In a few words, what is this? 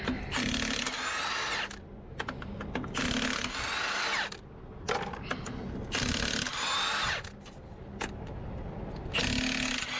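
impact wrench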